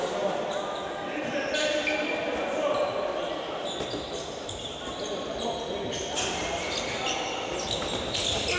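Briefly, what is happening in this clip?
Handball game in an echoing indoor sports hall: the ball bouncing on the wooden court amid repeated short impacts, with indistinct voices of players and spectators.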